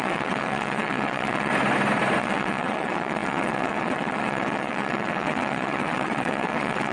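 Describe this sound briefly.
Helicopter engine and rotor noise heard from aboard the helicopter, loud and unchanging, with a steady low hum and a thin high whine.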